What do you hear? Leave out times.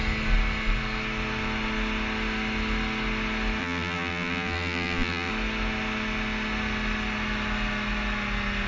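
Rotax engine of a powered parachute opened up for takeoff.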